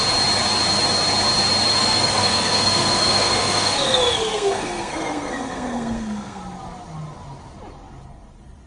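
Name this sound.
balloon pump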